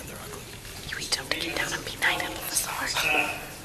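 Hushed, whispered speech close to the microphone, in a few short phrases.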